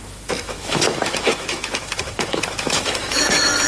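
Irregular clicks of typewriter keys being struck one at a time, the loudest about a second in. Near the end a bell rings for about a second.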